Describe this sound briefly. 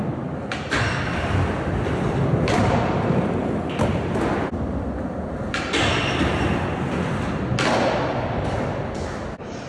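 Skateboard wheels rolling and grinding on concrete and a ledge, with repeated sharp pops and clacks of the board striking the ledge and landing, echoing in a large hall.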